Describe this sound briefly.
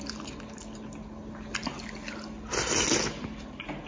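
A person chewing mouthfuls of noodle soup close to the microphone, with a few short, sharp, louder sounds from the spoon and chopsticks in between. A faint steady hum runs underneath.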